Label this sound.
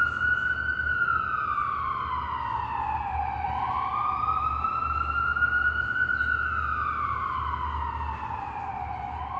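siren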